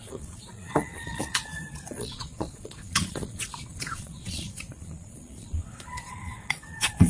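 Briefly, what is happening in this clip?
A rooster crowing.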